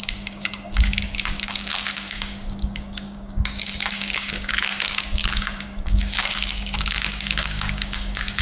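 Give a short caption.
Crinkly plastic wrapper of an Apollo chocolate wafer being handled and torn open, close to the microphone.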